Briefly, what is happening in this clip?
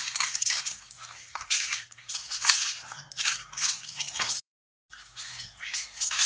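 Irregular crunching of footsteps on dry leaves and twigs.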